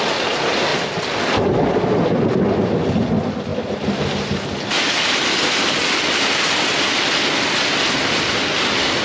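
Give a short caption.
A thunderstorm.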